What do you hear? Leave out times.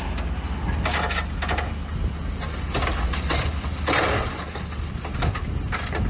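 Heavy earthmoving machinery's diesel engine running under load.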